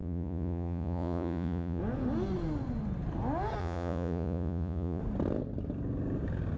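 Motorcycles in a large procession revving: throttle blips whose pitch rises and falls, about one a second, over the steady rumble of many engines.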